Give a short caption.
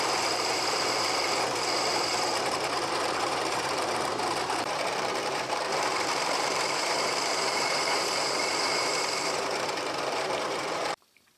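Bridgeport milling machine with a half-inch end mill cutting a groove about an eighth inch deep in a cast aluminum mold half: a steady cutting noise over the running spindle.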